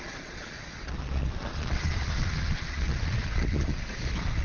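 Wind rushing over the microphone of a mountain bike descending fast on a dirt trail, with a heavy rumble of tyres and bike over the ground that comes in about a second in and stays steady.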